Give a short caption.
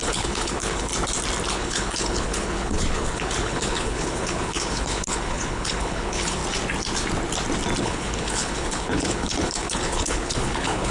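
Several people eating by hand: chewing and mouth noises, puris being torn, and many small irregular clicks of fingers and food on plastic plates, over a steady low hum.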